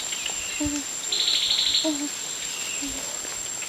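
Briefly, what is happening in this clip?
Jungle ambience of forest insects: a steady high-pitched drone.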